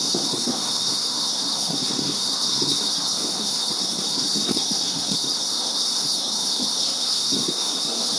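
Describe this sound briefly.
Steady high-pitched buzzing drone of an insect chorus, unchanging throughout, with faint low knocks and rumble now and then beneath it.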